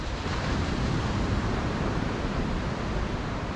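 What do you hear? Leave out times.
Small waves breaking and washing up a sandy beach on a calm sea, with wind noise on the microphone.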